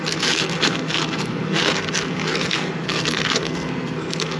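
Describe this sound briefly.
Clear plastic bag crinkling and rustling in short bursts as it is pulled off a new hand axe's head.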